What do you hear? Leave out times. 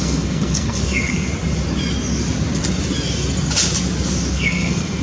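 Dry leaves crackling and rustling, with a few sharp clicks as a young macaque picks through them, over a steady low rumble.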